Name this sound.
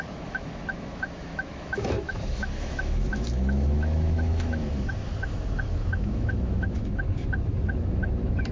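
turn signal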